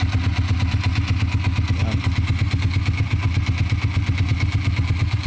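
Vperman 150 motorcycle's single-cylinder, air-cooled four-stroke engine idling steadily, freshly top-overhauled with a new piston kit.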